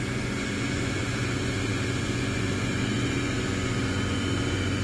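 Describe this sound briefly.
Gyrocopter in flight, its engine and propeller droning steadily as heard from the cockpit.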